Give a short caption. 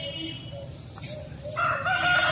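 A rooster crowing.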